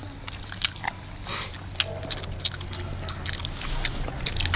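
Close-up eating sounds: chewing and biting into fried fish-ball skewers, with irregular small clicks and crackles as tissue paper is handled around the skewers. A steady low hum runs underneath.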